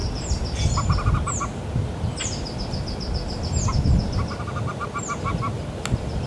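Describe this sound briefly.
Wood duck ducklings peeping inside the nest box.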